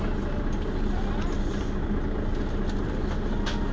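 Mercedes-Benz Citaro facelift city bus running steadily, a low even engine hum with a few light clicks and rattles, the sharpest near the end.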